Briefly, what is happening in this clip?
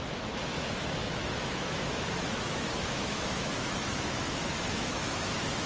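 Waterfall in full flow, pouring over stepped rock ledges into a pool and heard close up: a loud, steady rush of water.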